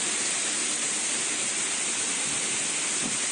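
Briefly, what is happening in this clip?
Waterfall pouring and splashing onto rocks: a loud, steady rush of water with a strong hiss.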